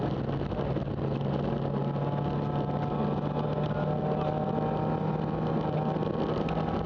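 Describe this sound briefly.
Renault Mégane kit car's rally engine heard from inside the cabin at speed on gravel, held at high and fairly steady revs that creep upward.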